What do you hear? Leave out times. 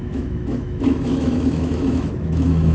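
A low engine rumble under a steady hum.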